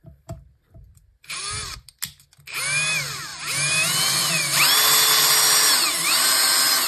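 Parkside Performance PABSP 20-Li C2 cordless drill driver with a brushless motor driving a screw, after a few light handling clicks. The motor whine speeds up and slows down twice with the trigger, then runs faster for about two and a half seconds and stops abruptly near the end.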